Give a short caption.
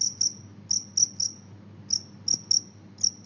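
A male genggong cricket singing by rubbing its raised forewings together.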